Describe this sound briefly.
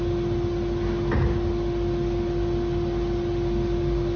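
A woodworking power tool's motor winding down.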